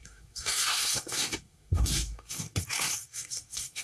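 Sheets of handwritten paper being handled and turned, rustling and crinkling in several short, irregular bursts, with a soft bump about two seconds in.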